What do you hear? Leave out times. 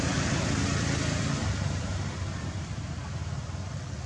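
Steady outdoor background noise: a low rumble under an even hiss, swelling and easing gently.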